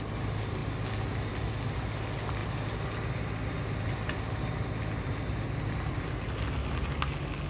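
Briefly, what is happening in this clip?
Steady rumble of a vehicle driving along a road, heard from on board, with wind rushing over the microphone.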